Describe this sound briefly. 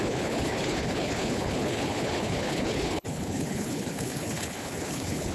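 Wood campfire burning with a few faint crackles over a steady rushing noise.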